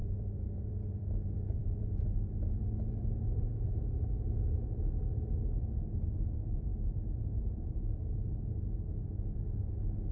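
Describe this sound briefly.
Car driving along a winding road, heard from inside the cabin.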